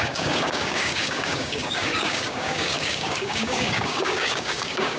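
Macaques calling with many short squeaks, over a patter of small scuffling clicks.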